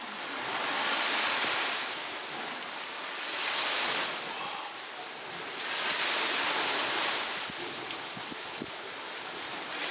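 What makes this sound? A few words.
ocean waves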